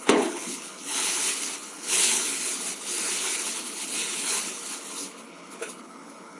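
A single sharp knock as a container is set down, then a plastic bag rustling and crinkling in bursts as a hand rummages in it for potatoes, dying down near the end.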